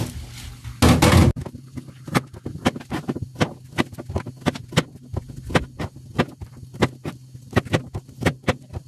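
Kitchen knife slicing garlic cloves on a cutting board: a steady run of sharp taps, about three a second, after a louder bump about half a second in.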